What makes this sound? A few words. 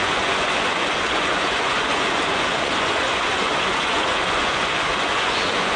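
creek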